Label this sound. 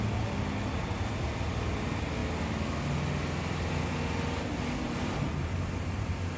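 bus engine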